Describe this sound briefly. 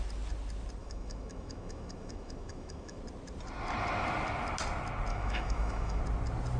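A clock ticking steadily over a low hum, with three passing swells of soft noise and a couple of sharp knocks.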